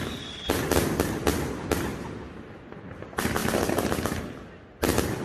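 Fireworks going off: three sudden bursts of crackling, each fading away before the next.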